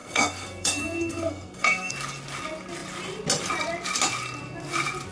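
Perforated steel spatula stirring makhana (fox nuts) roasting in a kadai, scraping and knocking against the pan with several sharp clinks.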